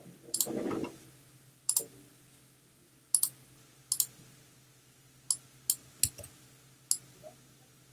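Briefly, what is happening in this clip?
Scattered computer mouse clicks and keyboard key presses, coming singly or in quick little clusters with gaps between, over a faint steady hum.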